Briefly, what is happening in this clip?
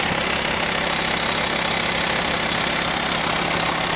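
2008 VW Touareg's 2.5 TDI (BPE) inline five-cylinder diesel engine idling steadily, heard from over the open bonnet.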